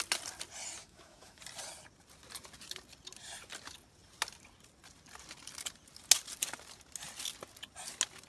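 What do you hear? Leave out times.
Dry sticks and twigs being handled and piled for a fire: irregular sharp snaps and clicks with a dry crackling rustle in between.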